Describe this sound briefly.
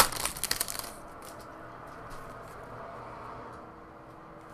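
Trading cards and foil card packs being handled, crinkling and rustling in bursts, with a couple of sharp clicks.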